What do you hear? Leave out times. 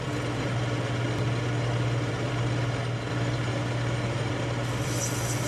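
Metal lathe running steadily while a carbide insert turns down a 360 free-machining brass part, with a steady low motor hum.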